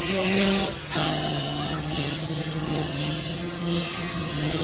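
50cc two-stroke motocross bikes racing at high revs, their engines holding a steady high-pitched note. The sound breaks off and changes abruptly about a second in.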